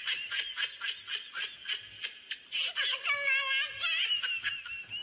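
Hearty high-pitched laughter in rapid bursts, about six a second, breaking into a longer held cry about three seconds in and wavering squeals near the end.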